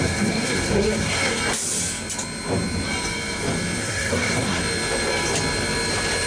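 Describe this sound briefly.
Cab noise of Southern Railway 630, a 2-8-0 steam locomotive, rolling along: a steady rumble and rattle with a few thin high tones.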